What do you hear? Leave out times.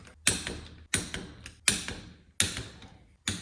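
Torque wrench clicking on the small crankcase bolts of a Rotax 787 engine as they are torqued to 17 foot-pounds.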